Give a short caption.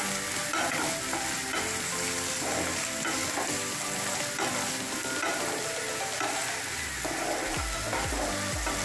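Chopped vegetables sizzling in hot oil in a kadai while being stirred and tossed.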